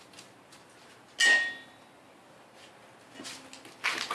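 A stainless steel dog bowl knocked once about one and a half seconds in, giving a bright metallic clang that rings for about half a second. A quick run of scuffs and clicks follows near the end.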